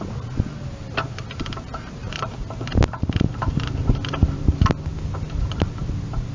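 A ratchet clicking in short runs as the fill plug is tightened back into the manual transmission case, with two sharp metallic knocks about four and a half and five and a half seconds in.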